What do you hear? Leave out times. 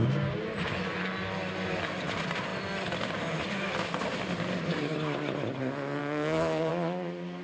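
Rally car engines run hard as several cars pass one after another, the pitch climbing and dropping at each gear change.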